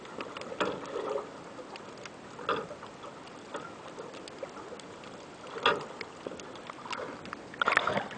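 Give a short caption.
Water heard through an underwater camera's waterproof housing.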